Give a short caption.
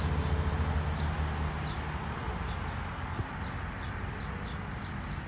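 EMD SW8 diesel switcher's eight-cylinder engine running as it hauls a train of passenger coaches.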